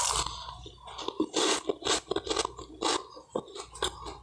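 A mouth crunching and chewing buttered French-bread toast close to the microphone: a run of short, irregular crisp crunches.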